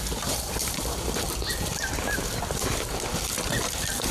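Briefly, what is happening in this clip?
Irregular crunching and snapping of footsteps through dry leaf litter and brush, with a few short bird chirps.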